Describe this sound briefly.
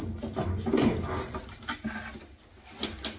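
Pipe slice (rotary pipe cutter) being worked around an old copper pipe to cut it out: a string of irregular clicks and knocks with low handling rumble.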